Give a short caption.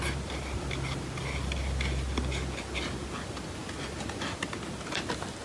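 Small scissors cutting a paper image backed with Bristol card: faint snipping and paper rustle.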